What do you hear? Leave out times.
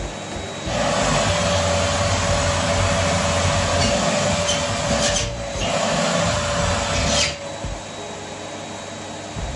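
Canister vacuum cleaner running steadily.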